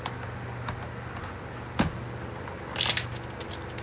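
Small handling noises of a metal ATV brake caliper and its parts in a plastic drain pan: a few faint clicks, a sharp knock about two seconds in, and a brief rustle about a second later, over a steady low hum.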